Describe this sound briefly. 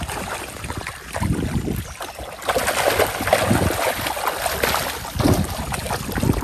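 Many fish thrashing and splashing at the surface inside a net as it is drawn in, a continuous churning of water with louder surges of splashing several times.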